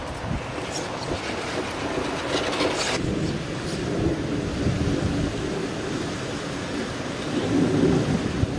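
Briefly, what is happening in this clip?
Wind buffeting the microphone, under the low whine of a radio-controlled scale rock crawler's electric motor and gears as it crawls, changing pitch with the throttle.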